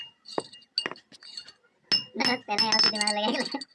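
Hammer tapping on wire laid across a hollow rectangular steel block used as an anvil: short metallic clinks that ring, scattered single taps at first, then a quicker run of taps about halfway through.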